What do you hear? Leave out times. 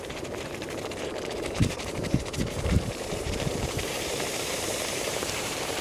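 Canned chicken and its broth boiling violently and sizzling with a steady hiss as molten aluminum sits in the can, throwing off steam.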